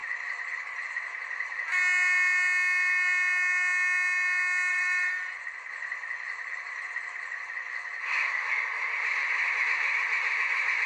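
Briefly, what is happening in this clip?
Sound decoder of a Fleischmann N-gauge DR BR 112 (ex-V100) diesel locomotive model, playing its diesel idle through the model's tiny speaker.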